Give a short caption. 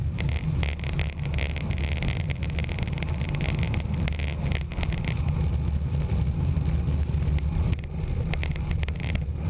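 Steady, heavy wind rumble on the microphone of a bicycle-mounted camera during a fast downhill run, mixed with the hiss and rattle of tyres on the road.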